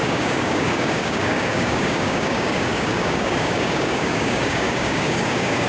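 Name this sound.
river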